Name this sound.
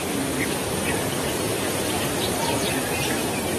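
bird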